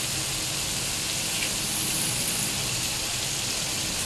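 Chicken pieces frying in hot oil in a pot: a steady sizzle. The sound breaks off briefly right at the start and again near the end.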